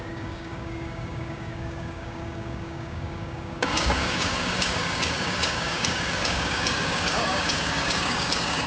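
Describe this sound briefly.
V8 engine of a custom S10 pickup starting: a steady hum.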